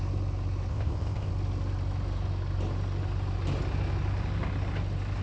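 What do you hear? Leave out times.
Diesel engines of farm tractors and a JCB 3DX backhoe loader running steadily at close range, a low even drone.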